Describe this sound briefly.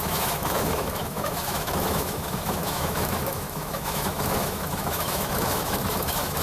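Backyard ride-on train running along its track: a steady rumble with irregular clacks and knocks from the locomotive and wheels on the rails.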